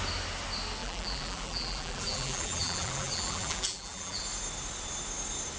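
A train-like sound: a steady rushing rumble with high squealing tones and a short high beep repeating about twice a second. About three and a half seconds in there is a sharp click, and the rumble dips briefly.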